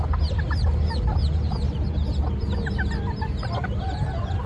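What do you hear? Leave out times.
Chickens clucking, with a rooster crowing a few times, over a steady low rumble.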